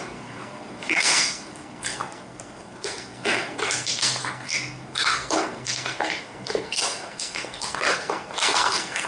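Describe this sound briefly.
Irregular crackling and crunching in short clusters with quiet gaps: a young macaque eating crunchy coated cracker peanuts, with the crinkle of foil snack packets being handled.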